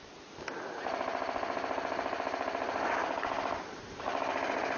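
Airsoft gun firing long full-auto bursts: a rapid, even rattle of about a dozen shots a second over a steady whine. It starts about a second in, breaks off briefly near four seconds, and starts again.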